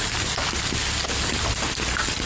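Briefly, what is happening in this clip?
Steady rain falling on a surface, an even hiss dotted with many separate drop ticks.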